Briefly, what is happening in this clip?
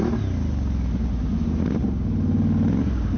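2017 Can-Am Outlander XMR 1000 ATV's V-twin engine, through an aftermarket Big Gun exhaust, under changing throttle as it rides a muddy trail. The revs rise and fall several times.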